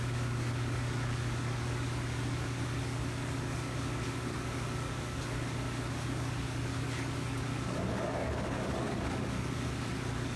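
Steady low hum of machinery or ventilation, with a brief rustling noise about eight seconds in.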